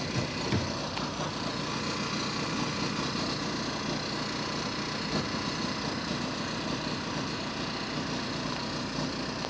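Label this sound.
diesel engine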